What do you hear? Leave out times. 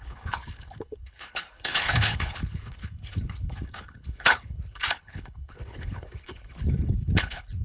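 Water sloshing and splashing, with irregular knocks and clatter.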